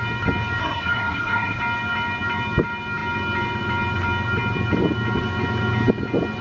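Air horn of an approaching Union Pacific GE AC45CCTE diesel locomotive, held in one long steady multi-chime blast, over the low rumble of the train's diesel engines.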